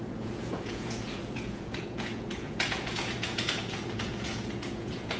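Small clicks and taps of bolt, lock washer and nut hardware being hand-tightened at a corner fitting of a dog-bed frame, thickest about two and a half to three and a half seconds in, over a steady low hum.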